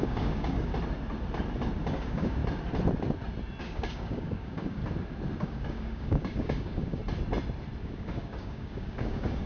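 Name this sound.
freight train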